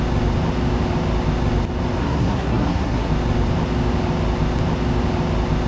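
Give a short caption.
Steady machine hum with rushing air from laboratory equipment and ventilation, holding one low drone throughout.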